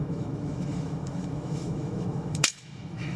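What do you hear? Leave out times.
Dead wooden sticks snapped by hand.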